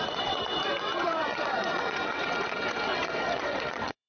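Mixed voices of spectators and players calling out, with no clear words, over an open football pitch. Several steady high tones are held through the second half, and scattered sharp clicks run throughout.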